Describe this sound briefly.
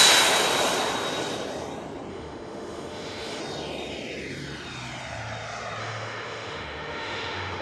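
Twin JetCat turbine engines of a 1/6-scale RC MiG-29 jet. They start with a steady high whine.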